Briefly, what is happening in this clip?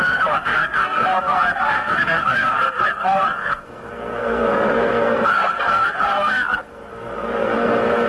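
Fire department two-way radio traffic.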